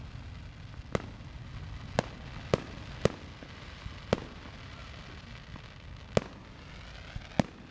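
Aerial firework shells bursting in a display finale: about ten sharp bangs at uneven intervals, one every second or so, with a gap of about two seconds before the last few.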